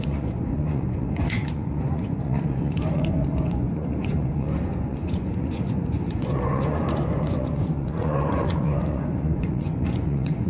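Light clicks and scrapes of a screwdriver working on a plastic magnetic contactor and its metal contact parts, with one sharper click about one and a half seconds in, over a steady low hum.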